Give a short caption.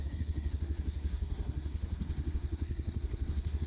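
Bajaj Pulsar 220F's 220cc single-cylinder fuel-injected engine heard at the exhaust.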